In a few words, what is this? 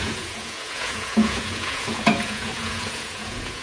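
stirring pot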